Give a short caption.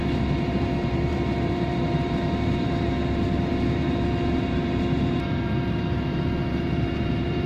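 Helicopter in flight heard inside the cabin: the steady drone of the turbine engine and rotors, with several constant high tones running over it.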